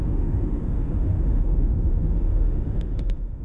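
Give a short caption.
A car driving along a road.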